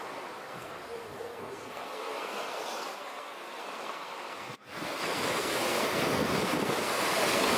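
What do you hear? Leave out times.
Small sea waves breaking and washing up a sandy beach, a steady rush of surf.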